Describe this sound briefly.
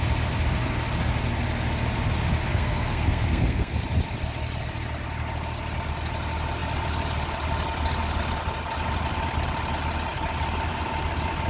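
Fire engine's diesel engine idling with a steady deep hum.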